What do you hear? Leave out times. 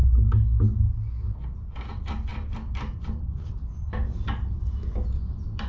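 Metal parts of an 1890s shaper clinking and knocking as they are handled and fitted by hand.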